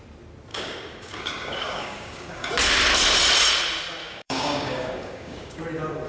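Barbell with bumper plates being lifted and handled, with knocks and a metallic ring from the bar and plates. About three seconds in there is a loud rush of noise that fades and then cuts off abruptly. Voices are heard around it.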